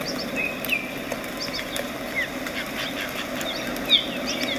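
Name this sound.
chirps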